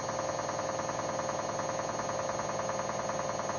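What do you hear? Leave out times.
Haier 7.5 kg front-loading washing machine doing the final spin of its wool cycle at the 800 rpm setting.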